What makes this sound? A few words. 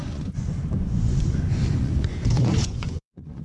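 wind noise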